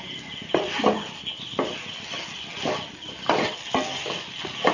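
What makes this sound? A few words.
stirring pan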